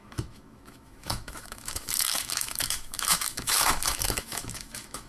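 Foil wrapper of an Upper Deck Full Force hockey card pack crinkling and tearing as it is opened by hand: a run of crackly rustles starting about half a second in, loudest in the middle.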